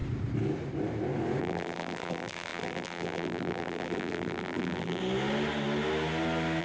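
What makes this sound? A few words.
motorcycle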